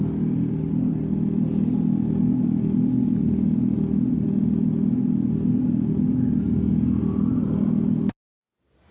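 Revolt RV400 electric motorcycle's artificial engine sound played through its onboard speaker: a steady, idle-like rumble while the bike stands still. It cuts off suddenly near the end.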